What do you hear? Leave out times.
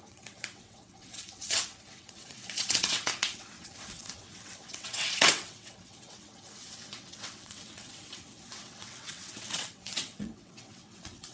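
Bubble-wrap and plastic packaging being pulled off a rolled mat by hand: irregular crinkling and rustling, with scattered sharp crackles and tears.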